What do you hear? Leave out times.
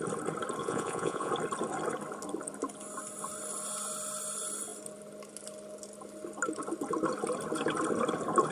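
Scuba diver breathing through a regulator, heard through the camera housing.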